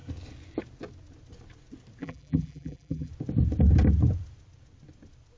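Barn owl moving about inside a wooden nest box: its talons scratch and knock on the wood in scattered scrapes, with a louder flurry about three and a half seconds in.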